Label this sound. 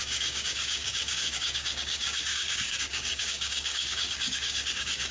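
sandpaper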